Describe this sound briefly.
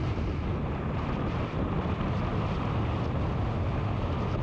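Loud, steady wind buffeting the microphone of a moving motorcycle, with the engine's low hum underneath, its pitch shifting now and then with speed.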